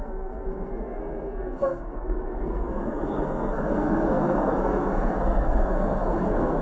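Car driving along city streets: steady road and tyre noise with a deep rumble, growing louder over the last few seconds, and a single click about one and a half seconds in.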